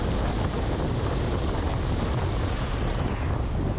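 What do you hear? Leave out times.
Steady, loud wind buffeting the microphone of a camera held up through a moving car's open sunroof.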